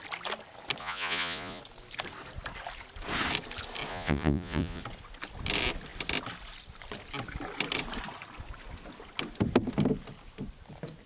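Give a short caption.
Canoe paddling: the paddle dips and pulls through the water in uneven splashy strokes, with drips and a few sharp knocks and low thuds.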